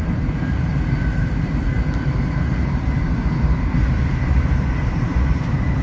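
LNER Class 801 Azuma train running at speed, heard inside the passenger saloon: a steady low rumble from the wheels and running gear, with a faint steady whine above it.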